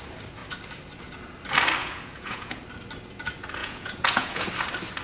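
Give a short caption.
Scattered light metal clicks and taps from a valve spring compressor being fitted and worked on the valve springs of a Honda J-series cylinder head.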